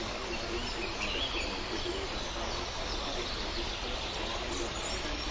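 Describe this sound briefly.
Birds chirping in short high calls a few times, over a steady background hiss.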